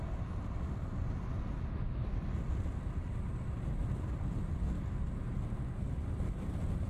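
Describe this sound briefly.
Steady road noise of a car driving along a highway, heard from inside the car: a low rumble of tyres and engine under a hiss of wind and traffic.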